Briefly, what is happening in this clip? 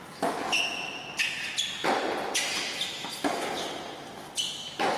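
Tennis rally on a covered hard court.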